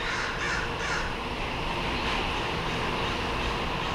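About three harsh, crow-like caws in the first second or so, over a steady rumble of street noise.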